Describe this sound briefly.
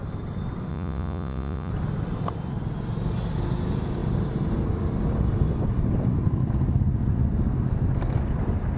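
Motorcycle riding through city traffic: steady engine and road noise with surrounding traffic.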